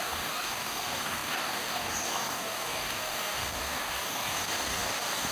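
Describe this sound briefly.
Small birds chirping faintly and high over a steady outdoor background hiss.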